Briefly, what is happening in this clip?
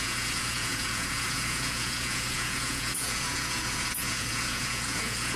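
Studio audience applauding on a television, a steady hiss-like clapping through the TV's speaker.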